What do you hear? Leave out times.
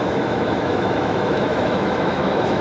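Cabin noise of an Embraer 170 on its takeoff run: the twin CF34 turbofan engines run steadily.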